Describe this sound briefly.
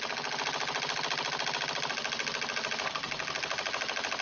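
Cyldon 13/2 model steam engine, a single horizontal brass cylinder driving a red flywheel, running in steam with a fast, steady mechanical rhythm.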